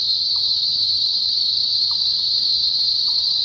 投64鄉道, 桃米里Puli Township - in the morning
in the morning, Bird sounds, Cicadas sound
Zoom H2n MS+XY
Nantou County, Puli Township, 水上巷, 8 June